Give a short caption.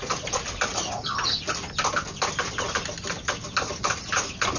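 Chickens in a pen clucking.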